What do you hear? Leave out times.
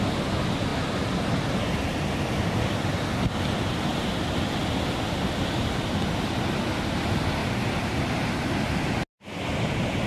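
Muddy floodwater pouring down a rocky waterfall.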